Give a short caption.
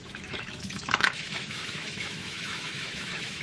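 Kitchen faucet spray running onto noodles in a metal strainer in a sink while they are rinsed.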